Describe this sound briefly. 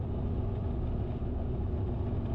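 Semi truck's diesel engine droning steadily with tyre and road noise, heard from inside the cab while driving.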